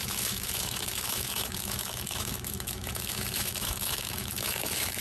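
Clear plastic packaging crinkling and rustling as it is handled, with a few sharp crackles.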